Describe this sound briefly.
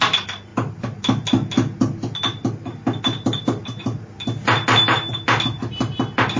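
Pestle pounding fresh ginger, cloves and cardamom in a small steel mortar.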